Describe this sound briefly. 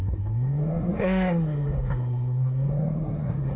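Mercury 60/40 jet outboard running under way, its pitch rising and falling as the throttle is worked.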